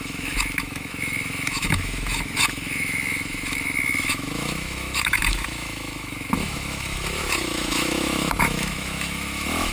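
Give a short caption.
Dirt bike engines: one idles steadily close by while another is revved up and down as it climbs a rocky creek bed, with scattered sharp knocks and clatter.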